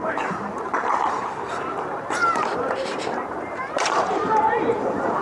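Low, indistinct voices and rink chatter at an outdoor dek hockey game, with a few sharp clicks and one loud sharp knock about three and a half seconds in.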